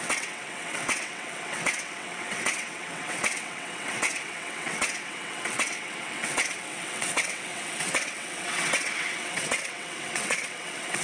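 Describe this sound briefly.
Folder-gluer running steadily.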